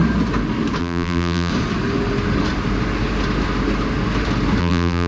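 Safari vehicle's engine running steadily as it drives along a dirt track, heard from on board: a steady low rumble with a few light knocks.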